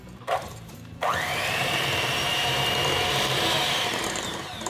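Electric hand mixer switched on about a second in, its motor whining up to speed and running steadily as the beaters whisk eggs and sugar in a glass bowl. The sound tapers off near the end. A short knock comes just before it starts.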